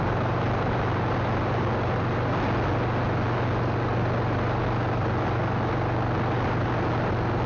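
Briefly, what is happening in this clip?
Vehicle engine running at a steady highway cruising speed: a constant low drone over loud road and wind noise.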